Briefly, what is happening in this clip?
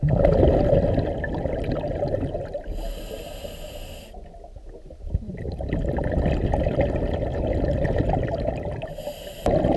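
Scuba diver breathing through a regulator, heard underwater.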